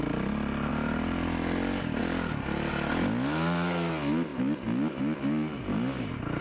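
Enduro snow bike's engine (a motorcycle on a track-and-ski kit) running under way. Its revs climb and drop again and again through the middle, about two or three times a second.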